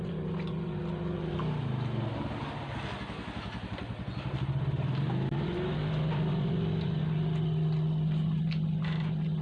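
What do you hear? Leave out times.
A motor engine running steadily at a low hum.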